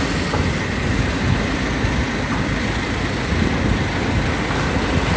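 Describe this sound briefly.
Cars driving along a wet city street, with tyres hissing on the wet asphalt.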